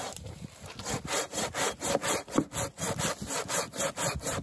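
Samurai Ichiban pruning saw cutting through a dead tree limb in quick, even strokes, about four a second, its teeth rasping through the wood. The strokes pick up about a second in, with two sharp clicks, one midway and one near the end.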